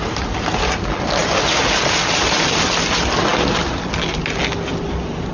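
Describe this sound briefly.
A large kitchen knife hacking through a cabbage's thick stalk.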